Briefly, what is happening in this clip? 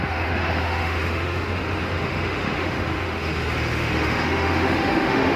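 Diesel farm tractor engines running steadily while a tractor works a rear blade, pushing soil.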